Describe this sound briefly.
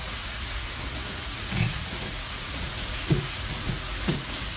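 Kitchen knife and fish on a cutting board while a rock bream is filleted.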